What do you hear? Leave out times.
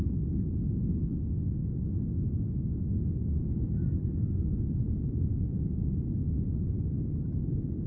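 Airliner cabin noise during the takeoff run and lift-off: a steady low rumble of the jet engines at takeoff thrust and the wheels on the runway, easing off slightly as the plane climbs away.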